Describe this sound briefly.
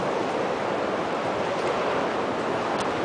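Steady rush of surf, with a couple of faint sharp clicks.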